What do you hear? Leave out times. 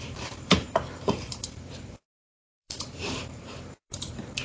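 Scattered clicks of a computer keyboard heard over a video-call line.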